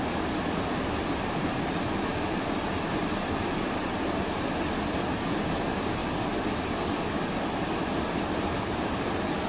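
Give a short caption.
Waterfall pouring over a low stone dam and churning white over the rocks below: a steady, loud rush of water, the flow running high after rain.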